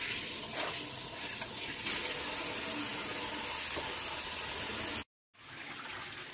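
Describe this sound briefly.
Water spraying steadily from a Cobbe filtered handheld shower head onto the shower wall and bathtub.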